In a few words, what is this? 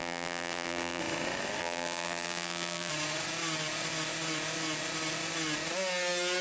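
motorcycle engine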